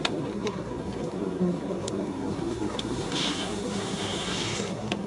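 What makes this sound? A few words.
hum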